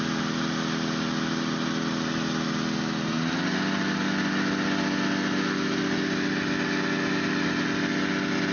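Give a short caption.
Engine-driven inflator fan running steadily, blowing cold air into a hot air balloon envelope during cold inflation.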